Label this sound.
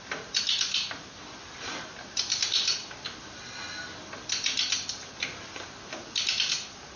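ratchet wrench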